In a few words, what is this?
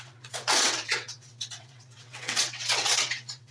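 electrical cable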